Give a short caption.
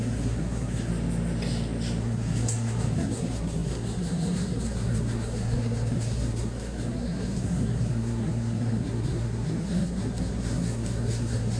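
Steady low mechanical hum of a room appliance such as an electric fan, unchanging throughout, with a few faint scratches of a wax crayon on paper.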